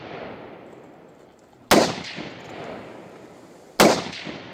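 Two shots from a scoped AR-style rifle, about two seconds apart, each a sharp crack followed by a long echoing tail. The tail of an earlier shot is still fading at the start.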